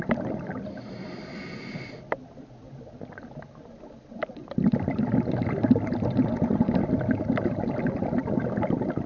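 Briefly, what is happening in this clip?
Scuba diver breathing through a regulator underwater. There are four short hissing inhalations, and between them long stretches of rumbling, bubbling exhalation.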